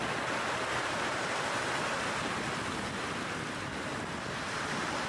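Surf: small waves breaking and washing up over wet sand, a steady rushing that swells gently and eases.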